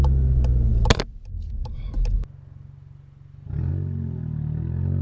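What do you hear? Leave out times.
Volkswagen Golf GTI Mk7's turbocharged 2.0-litre four-cylinder heard through a Remus sport cat-back exhaust and APR catted downpipe.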